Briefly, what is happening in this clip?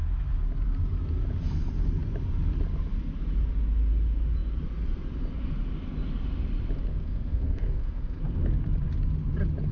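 Low, steady rumble of a car's engine and tyres heard from inside the cabin while driving in city traffic, swelling and easing slightly as it goes.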